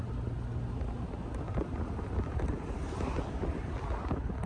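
A car driving along: steady road and tyre rumble with wind rushing over the microphone.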